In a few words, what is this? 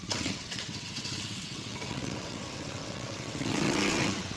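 motorcycle engine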